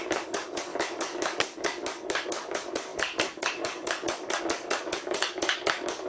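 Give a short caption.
Small wooden ball knocked rapidly back and forth by a taped hockey stick blade on a stickhandling skill pad.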